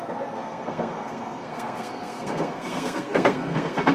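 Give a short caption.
JR East E233-7000 series commuter train running, heard from inside motor car MoHa E233-7424.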